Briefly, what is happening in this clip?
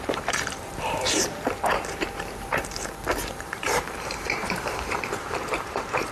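Close-miked biting and chewing of a crispy fried rice-stuffed chicken wing: irregular sharp crunches and wet mouth clicks.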